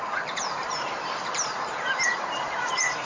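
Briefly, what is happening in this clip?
Wild songbirds calling and singing, with many short chirps and whistled glides, over a faint steady hum.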